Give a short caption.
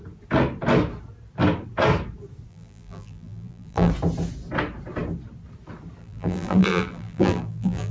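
Clicks and knocks of a cabinet door and its hinge hardware being fitted and adjusted on a wall cabinet.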